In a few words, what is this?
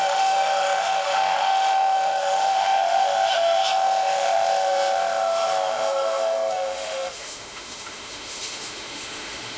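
steam train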